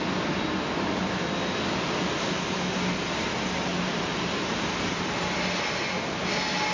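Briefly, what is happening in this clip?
Shrink-wrap packaging machines (an L-type corner film sealer with its shrink tunnel) running with a steady mechanical whir.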